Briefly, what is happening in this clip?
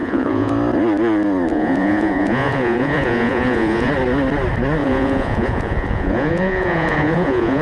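Motocross bike engine heard from on board, revving hard and backing off over and over.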